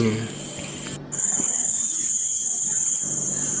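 Insects chirring in one steady high-pitched drone, which breaks off briefly about a second in and comes back louder.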